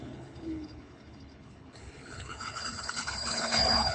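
Motor and propeller of an RC 3D Extra aerobatic model plane taxiing: a high, thin whine that comes in about halfway and grows louder, rising slightly in pitch, as the plane nears.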